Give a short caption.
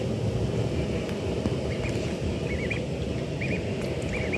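Duckling peeping in short, repeated calls while splashing in shallow puddle water.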